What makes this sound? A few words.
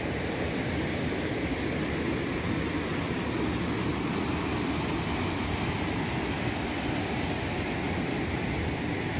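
river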